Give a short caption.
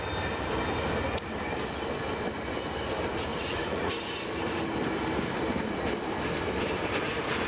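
A VIA Rail passenger train passes close by, led by a GE P42DC diesel locomotive.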